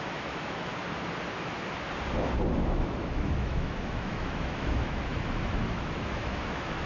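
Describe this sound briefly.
Steady heavy rain.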